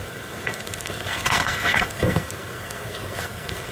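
A page of a thick paper photo book being turned by hand: a light tap just over half a second in, then a short rustle and flap of the page at about one and a half to two seconds.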